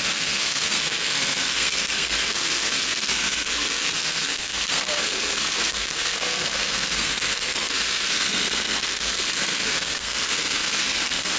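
Steady crackling rush of N scale model train cars rolling by on the track, their small metal wheels giving a continuous stream of fine clicks.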